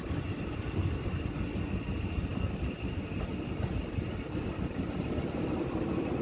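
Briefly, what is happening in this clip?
Passenger train running along the track, heard from an open carriage window: a steady rumble of wheels on rail with rushing noise.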